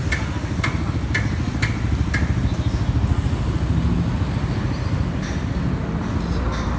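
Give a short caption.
Outdoor road ambience: a steady low rumble of passing traffic.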